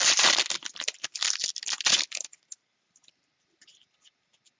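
Foil wrapper of a football trading card pack being torn open and crinkled for about two and a half seconds, followed by a few faint ticks as the stack of cards is handled.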